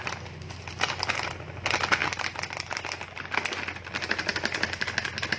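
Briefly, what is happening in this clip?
Plastic packet of gram flour crinkling as it is squeezed and shaken out over a plastic sieve.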